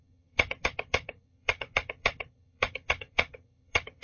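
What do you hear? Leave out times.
Mchose GX87 aluminum TKL mechanical keyboard with KTT Vintage White linear switches on a polycarbonate plate and doubleshot PBT Cherry-profile keycaps being typed on. A stretch of typing, a short pause.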